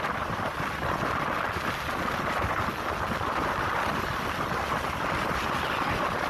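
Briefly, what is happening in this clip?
Wind buffeting the microphone of a phone on a moving vehicle, over a steady rush of road and engine noise.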